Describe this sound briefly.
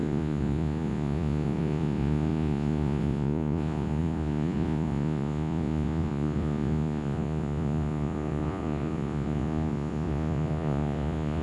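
ATR 72-600 twin turboprop taking off and climbing out at takeoff power.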